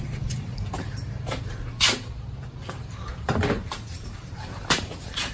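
A few sharp knocks and clunks, the loudest about one and a half seconds in, over a steady low hum.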